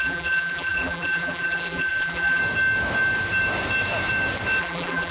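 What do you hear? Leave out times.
Norfolk Southern autorack freight cars rolling past at close range: a steady rumble and clatter of steel wheels on the rails. A high ringing tone holds steady over it throughout, fitting the grade-crossing bell.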